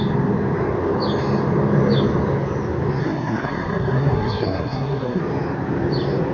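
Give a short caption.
Steady low rumble of a British Airways Boeing 747-400's four jet engines passing overhead.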